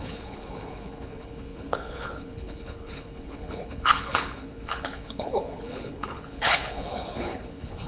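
German shepherd sniffing in a few short, faint bursts while searching for a hidden treat by scent, over a faint steady hum that stops about five and a half seconds in.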